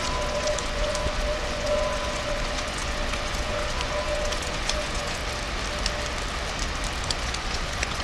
Hausbergstraße, Reit, Deutschland - evensong warm winter
Rain, melting snow and evensong ringing
Bayern, Deutschland, 26 December 2020